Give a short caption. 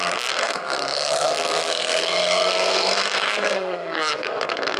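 Fiat 500 Abarth's turbocharged four-cylinder racing engine at full throttle.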